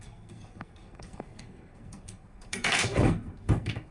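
Clicks and clatter of an airsoft gas blowback rifle's parts being handled during disassembly, with a loud run of knocks about three seconds in and one sharp knock near the end.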